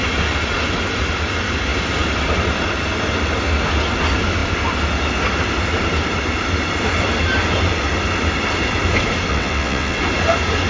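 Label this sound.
freight train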